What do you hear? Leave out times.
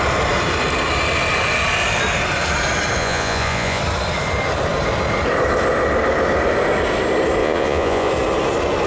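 Radio-controlled model tractors driving through sand over a steady crowd hubbub.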